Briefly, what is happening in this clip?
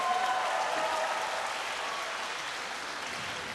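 Arena crowd applauding the winning point of a table tennis game, with a few voices calling out; the applause slowly fades.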